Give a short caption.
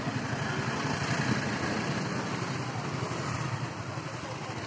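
Motorcycle engine idling steadily.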